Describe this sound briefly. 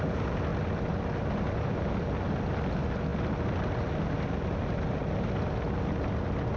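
Airwolf powered parachute's engine and pusher propeller running steadily in cruising flight, a loud, unchanging drone with one held tone.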